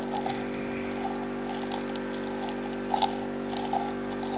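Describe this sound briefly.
Small backpack-mounted gasoline engine of a water-jet egg-planting rig running steadily at constant speed, with a few faint taps over it.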